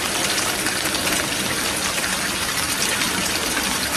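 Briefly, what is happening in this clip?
Rain pattering on the surface of a small koi pond, mixed with a steady splash of water pouring from an inlet pipe into the pond.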